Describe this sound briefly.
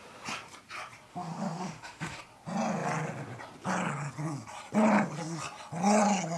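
A dog growls playfully in repeated short bursts as it rolls and rubs itself on its back in a post-bath frenzy.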